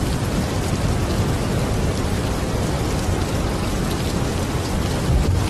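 Steady rain falling, a faint even hiss of rainfall.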